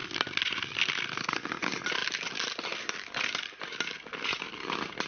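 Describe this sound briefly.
Ice skate blades scraping and crackling over thin natural ice.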